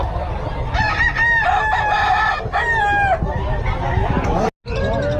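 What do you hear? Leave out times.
Several gamefowl roosters crowing and clucking over one another without a break.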